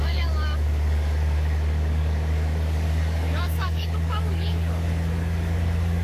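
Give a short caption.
Scania 113H truck's six-cylinder diesel engine droning steadily inside the cab while cruising on the highway.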